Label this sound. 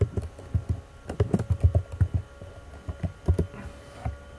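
keyboard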